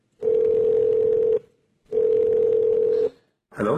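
Telephone ringback tone through the handset: two long, steady ring beeps of a little over a second each, with a short pause between, as the dialled call rings at the other end. A voice answers near the end.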